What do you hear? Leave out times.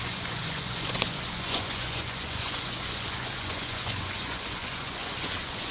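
A steady noisy background hiss with a faint low hum, broken by a few light clicks and taps.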